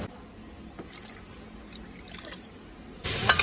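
Shredded potato hitting hot oil in a wok and sizzling as it is stir-fried, with a few clinks, starting about two and a half seconds in after a quiet stretch with faint ticks.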